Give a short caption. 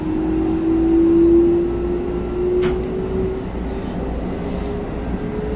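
Keikyu electric train running on open track: a motor whine slowly rising in pitch as the train gathers speed, over a steady low rumble of wheels on rail.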